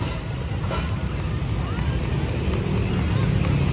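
Outdoor city street ambience: a steady low rumble with faint distant voices.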